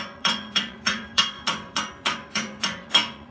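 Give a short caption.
Chipping hammer knocking slag off a fresh 7014 stick-weld bead on steel plate.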